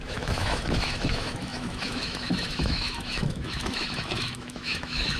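Irregular knocks and clicks from rod, reel and john boat handling while a hooked fish is reeled in, with a faint steady hum in the middle stretch.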